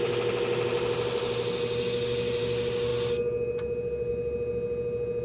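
Steel shear blade being ground against the spinning coarse abrasive disc of a Scimech flat-hone sharpening machine, a steady grinding hiss while the curved blade's tip is tilted down to raise a burr. The hiss cuts off suddenly about three seconds in as the blade is lifted off, leaving a steady hum.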